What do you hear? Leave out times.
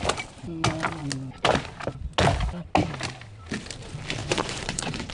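Pit saw cutting timber by hand.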